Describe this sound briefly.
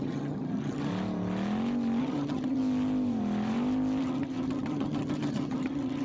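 Turbocharged LS V8 held at high revs through a long burnout, its pitch wavering up and down as the throttle is worked, over the hiss of spinning tires.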